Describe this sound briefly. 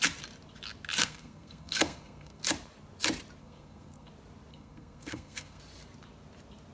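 Chef's knife chopping green onions on a plastic cutting board.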